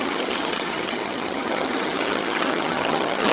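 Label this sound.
sea waves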